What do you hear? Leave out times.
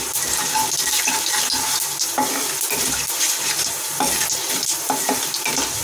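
Cumin seeds and dried red chillies sizzling and crackling in hot oil in a nonstick kadhai, stirred with a wooden spatula that knocks and scrapes against the pan. Many sharp pops break the steady sizzle.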